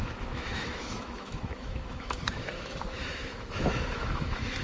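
Wind buffeting the microphone while riding a mountain bike down a dirt trail, with the rumble of the tyres on the ground and a few sharp clicks from the bike.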